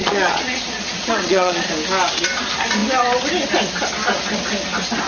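Food frying and sizzling in a pan on a kitchen stove, a steady hiss, with low voices talking over it.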